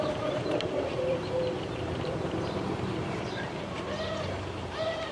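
Birds calling faintly, a run of short rising-and-falling calls that grows busier in the second half, over a low steady background hum, with a light click about a second in.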